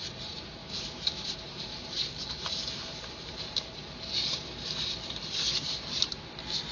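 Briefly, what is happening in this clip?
Soft, irregular paper rustling and scratching of planner stickers being handled, peeled and pressed onto the page, with a few faint clicks.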